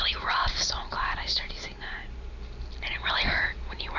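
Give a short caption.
A woman whispering in soft, breathy phrases.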